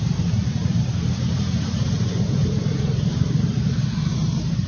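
Steady low rumble with a faint hiss above it, unchanging throughout.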